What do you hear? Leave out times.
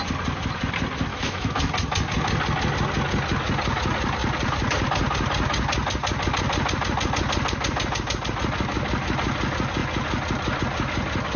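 The 33-horsepower single-cylinder diesel engine of a three-wheeled công nông dump truck, running near idle with a steady beat of firing strokes.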